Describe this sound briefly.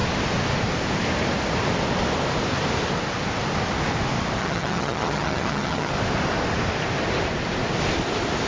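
Pacific Ocean surf washing in among rocks and over sand: a steady rush, with the hiss of the wash swelling a few times as waves come in.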